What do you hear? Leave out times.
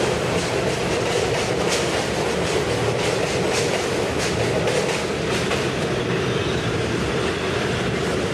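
New York City Subway R188 train pulling out of an elevated station and picking up speed, with a steady loud running rumble and occasional sharp clicks from the wheels.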